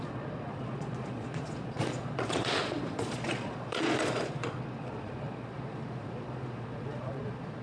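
A BMX bike hitting hard ground: a sharp crack about two and a half seconds in, a short rattle, then a second hard hit with a brief ring, typical of a trick's take-off and landing.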